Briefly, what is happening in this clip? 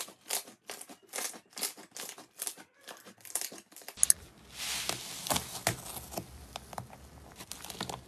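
Slime being squeezed, folded and pressed by hand, with a long run of sharp clicks and pops and a dense crackle of trapped air bursting as it is worked.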